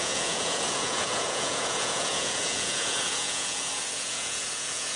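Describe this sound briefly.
Kärcher K5 electric pressure washer running, its lance jet hissing steadily as it blasts grime off a weathered wooden table and the gravel beneath, with a steady motor hum under the spray.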